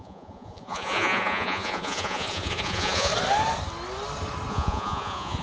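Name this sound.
RC boat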